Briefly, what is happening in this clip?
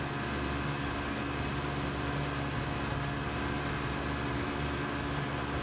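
A boat's motor running steadily at cruising speed, heard from on board as an even drone.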